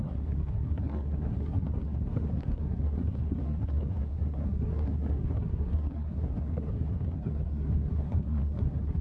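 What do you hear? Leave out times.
Ercoupe's piston engine and propeller droning steadily in cruise flight, heard inside the cockpit, with wind rushing over the microphone.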